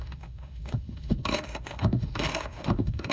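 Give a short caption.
Irregular metallic clicks and clinks of a ratchet and a loosened door-hinge bolt being worked by hand.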